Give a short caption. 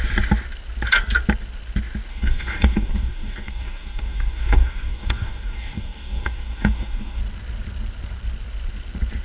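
Caterpillar 140M grader's diesel engine running steadily, heard from inside the cab.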